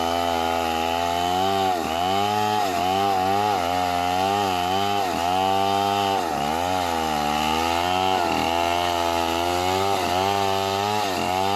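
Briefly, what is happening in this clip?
Two-stroke chainsaw ripping lengthwise along a felled log, running loud at high speed under load.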